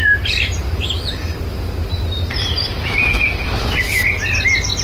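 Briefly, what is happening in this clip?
Several wild songbirds singing in short, scattered phrases and quick trills over a steady low rumble.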